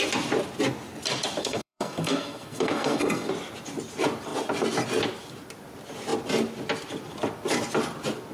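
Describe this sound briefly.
Replacement window regulator in a BMW E46 front door being worked by hand into the door cavity: irregular scraping, rubbing and clunking of metal against the door's sheet-metal inner panel.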